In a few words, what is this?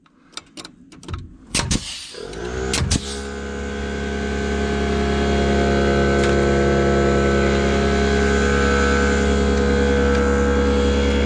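air compressor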